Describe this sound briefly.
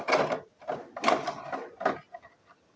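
Plastic toy train engine and tender being handled and set down on a table: irregular clicks, knocks and scuffs.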